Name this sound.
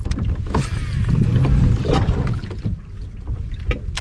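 kayak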